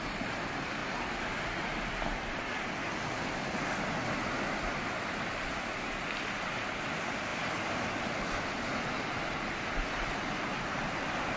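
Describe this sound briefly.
Small lake waves breaking and washing on a sandy shore, a steady hiss with wind.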